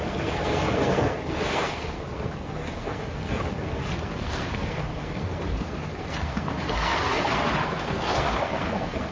海子口漁港, Hsiao Liouciou Island - Waves and tides
Waves and tides
Zoom H2n MS +XY